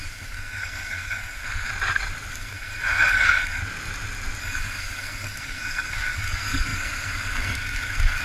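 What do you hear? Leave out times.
Wind and snow rushing over a helmet-mounted action camera as a rider runs through deep powder snow, a steady low rumble that grows louder.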